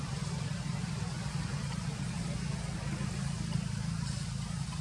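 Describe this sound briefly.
A steady low rumble of an idling engine, with a faint hiss above it.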